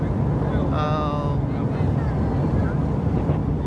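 Steady low road and engine rumble of a vehicle driving at speed on a paved highway, with wind on the microphone. A brief held voice-like note sounds about a second in.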